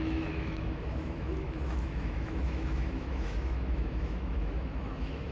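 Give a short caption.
Outdoor background noise: a steady low rumble like nearby road traffic.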